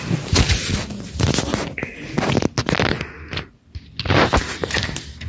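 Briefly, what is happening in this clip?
Irregular rustling and scraping with a few sharp clicks.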